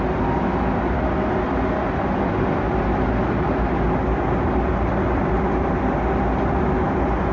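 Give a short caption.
Steady cabin noise of a Boeing 737-800 airliner in cruise: an even rush of airflow and engine drone with a few faint steady hums in it.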